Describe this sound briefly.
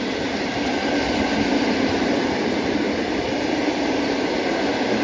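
Freight train of covered hopper wagons rolling past on the rails.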